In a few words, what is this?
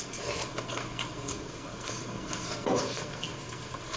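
eating noodles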